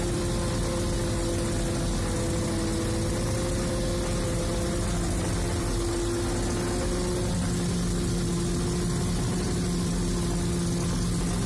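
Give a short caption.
Fortschritt E-281 self-propelled forage harvester working, chopping standing maize, heard from inside the cab: a steady engine and machinery drone with a few held tones that drift slightly in pitch.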